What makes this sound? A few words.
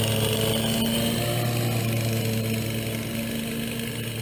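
lawn mower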